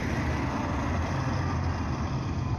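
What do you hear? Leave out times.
City buses driving past close by, their engines and tyres swelling and fading.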